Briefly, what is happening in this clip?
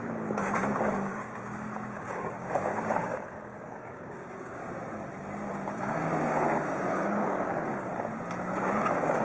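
1988 Suzuki Samurai's four-cylinder engine rock crawling.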